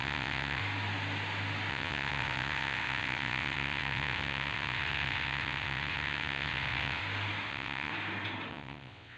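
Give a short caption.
Marble polishing machine running, its arm-mounted head grinding on a wet marble tile with a steady motor hum.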